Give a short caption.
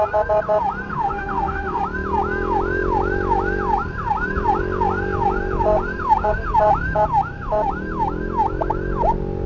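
Emergency sirens from an ambulance escort convoy.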